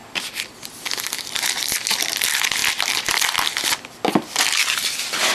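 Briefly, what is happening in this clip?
Foil wrapper of a Topps Finest trading-card pack being torn open and crumpled.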